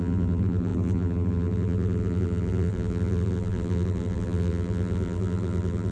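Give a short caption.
Suzuki Hayabusa's inline-four engine idling steadily.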